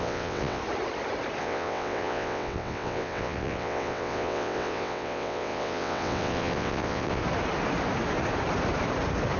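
Sea surf washing in and breaking against rocks, a steady rush of water that grows a little louder and deeper from about halfway through.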